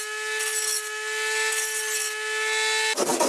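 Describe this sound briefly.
Hacksaw cutting through a stainless steel water bottle held in a miter box.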